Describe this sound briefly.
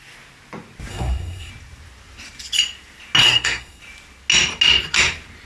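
Metal clinks and clanks of protective jaw inserts being handled and set onto a steel bench vise's jaws.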